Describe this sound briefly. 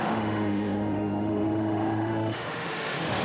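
Mitsubishi Lancer Evolution rally car's engine held at high, steady revs.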